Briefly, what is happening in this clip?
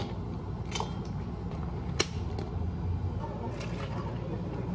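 Ice and a long bar spoon clinking and knocking in a plastic cup while a drink is made and stirred.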